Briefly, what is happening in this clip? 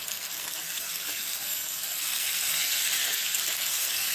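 Curd sizzling in hot oil in a pan of frying onions, tomatoes, green chillies and garlic, stirred with a metal slotted spoon.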